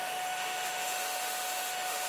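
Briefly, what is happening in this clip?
A machine's motor spins up.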